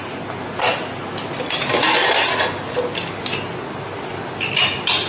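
Pressure cooker being opened: sharp metal clicks and knocks as the whistle weight is lifted off and the lid is worked free, with a rush of noise lasting about a second, one and a half seconds in.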